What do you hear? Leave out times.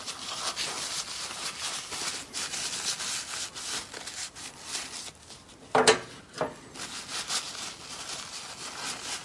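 Paper tissue rubbing and crinkling against the metal handles and head of an old manual hair clipper as they are wiped clean, faint and scratchy. Three light knocks come through it, two of them ringing briefly.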